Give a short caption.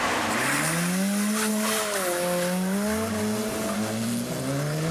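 A string of cars accelerating away one after another, their engines revving up in rising sweeps and dropping back at each gear change.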